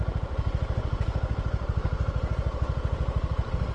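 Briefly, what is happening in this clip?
Motorcycle engine running with a steady, rapid pulse of firing strokes.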